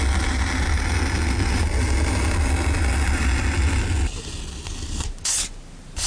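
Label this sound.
craft knife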